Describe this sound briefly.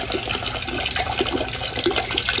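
Filtered water pouring from a clear PVC hose into a plastic bucket of water, splashing steadily as the pump-and-filter system recirculates it back into the bucket.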